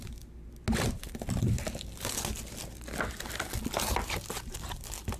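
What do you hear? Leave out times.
Sealed cardboard hobby boxes of trading cards being handled and moved about: irregular knocks and taps of the boxes, with packaging crinkling and tearing.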